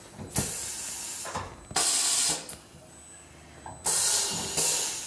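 Tormach 1100MX CNC mill starting its program: four loud bursts of hiss, each about a second long or less, starting and stopping abruptly.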